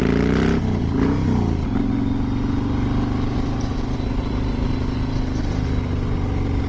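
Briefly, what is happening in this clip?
Yamaha Raider cruiser's big V-twin engine pulling hard.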